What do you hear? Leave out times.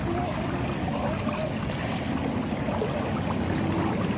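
Muddy floodwater flowing steadily in a swift current, a constant rushing wash of water.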